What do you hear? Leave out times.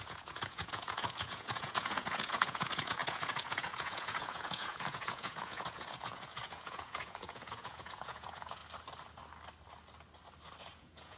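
Shod hooves of a gaited horse under saddle beating out a quick, steady rhythm.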